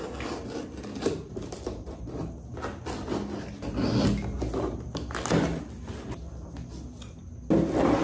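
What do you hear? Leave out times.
Cardboard shipping box being opened by hand: scattered scrapes, taps and tearing of the flaps.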